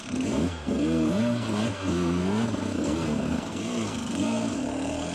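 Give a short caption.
2018 KTM 150 XC-W two-stroke dirt bike engine, revved up and down several times in quick succession.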